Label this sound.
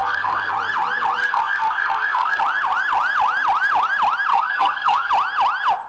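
ambulance siren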